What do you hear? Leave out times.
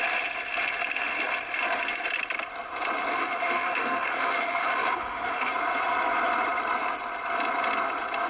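Ultralight aircraft's piston engine running at low power on the ground, with the airframe rattling.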